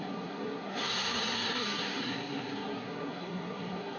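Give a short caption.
São Paulo Metro Line 1 train at the platform.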